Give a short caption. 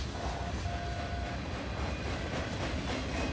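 Mixed freight cars (tank cars, flatcars, autoracks) rolling past close by: a steady heavy rumble with wheels clacking over the rail joints.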